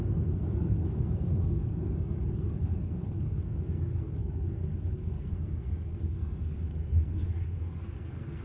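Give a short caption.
Low rumble of an airliner heard from inside the cabin as it rolls along the runway after landing, easing gradually as it slows.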